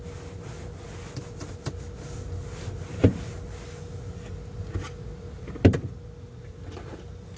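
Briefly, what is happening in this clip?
A cloth wiping over a truck's dashboard, with irregular knocks and bumps as things on it are touched and moved, over a steady hum.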